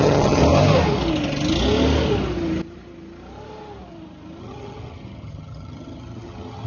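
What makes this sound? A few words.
leaf blower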